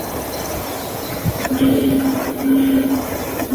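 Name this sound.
train horn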